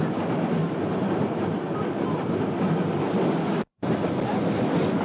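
Tram running on its rails: a steady rolling rumble that cuts out completely for a split second about three and a half seconds in.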